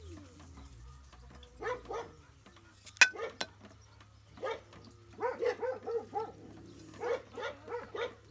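A dog barking repeatedly, in short runs of quick barks, with one sharp click about three seconds in.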